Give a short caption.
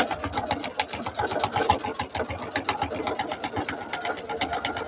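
Domestic sewing machine stitching free-motion through a quilt top and batting with the feed dogs lowered.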